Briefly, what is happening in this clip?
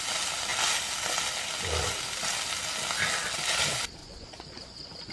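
Insects and leaves sizzling as they are stir-fried in a pan over a wood fire.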